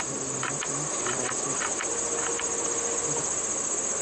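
Steady high-pitched chirring of insects in dry prairie grass, with a scattering of faint short clicks.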